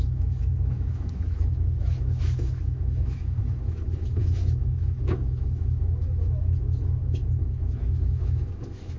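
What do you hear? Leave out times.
Boat engine running steadily, a deep low rumble, with scattered light clicks and knocks over it.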